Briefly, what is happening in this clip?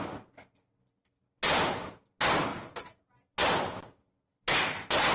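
Semi-automatic firearm shot after shot at irregular intervals, about a dozen reports, each sharp with a short echoing tail: a ten-round magazine being fired off.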